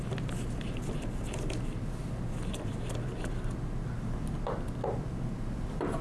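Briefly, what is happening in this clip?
A screwdriver backing a small 4-48 machine screw out of a 1920s Monroe mechanical calculator.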